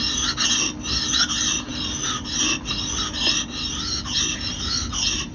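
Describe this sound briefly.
Steel axe blade being stroked back and forth on a wet whetstone.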